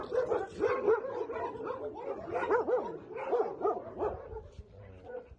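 Dogs giving a rapid run of short, high-pitched calls that rise and fall, two or three a second, dying down near the end.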